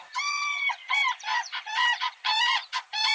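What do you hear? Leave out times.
Common cranes calling.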